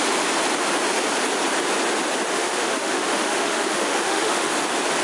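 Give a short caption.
A waterfall and whitewater rapids rushing loudly and steadily, one continuous sound of churning water with no let-up.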